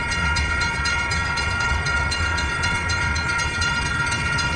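Railroad crossing warning bells ringing in rapid, evenly spaced strikes, signalling an approaching train, over a low steady rumble.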